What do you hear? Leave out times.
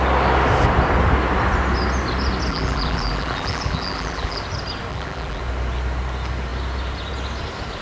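Outdoor ambience.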